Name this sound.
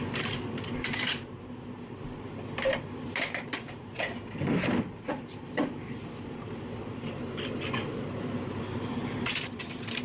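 toy utensils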